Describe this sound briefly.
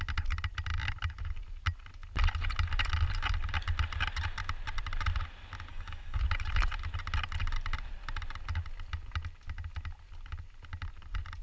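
Mountain bike riding fast down a rough gravel and stone singletrack, heard from a camera mounted on the handlebar: tyres crunching over the trail and the bike and mount rattling, over a heavy wind rumble on the microphone.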